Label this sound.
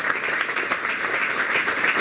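applause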